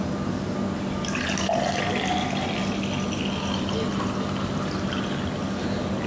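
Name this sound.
liquid pouring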